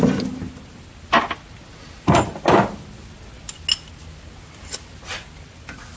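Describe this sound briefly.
Grizzly G9972Z lathe coasting to a stop after being switched off.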